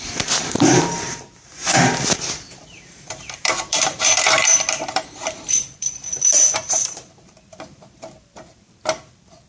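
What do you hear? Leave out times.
Hands handling a metal amplifier case and its fittings.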